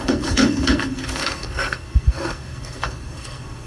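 Sharp clicks, knocks and light rattling from a work light being handled and moved into position, mostly in the first two seconds, then a few faint ticks.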